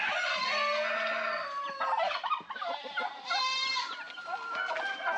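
A rooster crowing in one long call, then royal palm turkeys gobbling in quick rattling bursts about three and a half seconds in and again near the end, with chickens clucking in between.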